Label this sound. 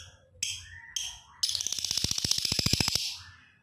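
lovebird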